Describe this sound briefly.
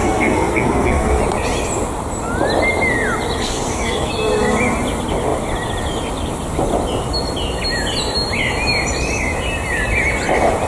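Garden birdsong: several songbirds singing and chattering, with short high whistled notes repeated in pairs, over a steady low background noise.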